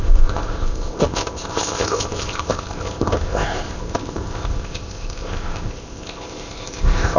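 Wind buffeting the microphone in a low rumble, with choppy water lapping against a kayak hull and scattered small knocks.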